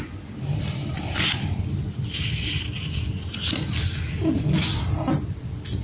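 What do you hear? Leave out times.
Thin origami paper rustling and crinkling as fingers fold it into a triangle and press along the folded edges, with irregular scrapes and short crackles.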